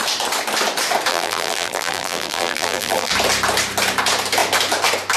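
Small audience applauding: many hands clapping unevenly and steadily.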